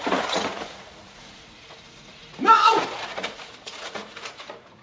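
Liquid nitrogen boiling around an aluminium soda can submerged in a plastic tub, a steady seething with many small crackles. A short voice sound comes about two and a half seconds in.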